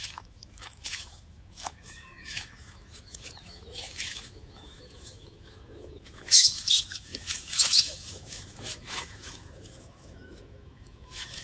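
Dry fallen leaves crackling and rustling as macaques move over the leaf litter, in scattered light rustles with a cluster of louder crunches a little past halfway.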